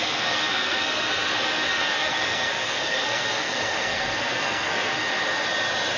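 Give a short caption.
A few knocks and rustles of a rubber floor mat being handled.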